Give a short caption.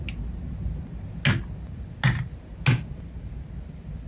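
A few faint ticks.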